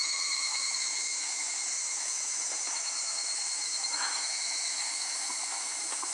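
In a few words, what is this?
insects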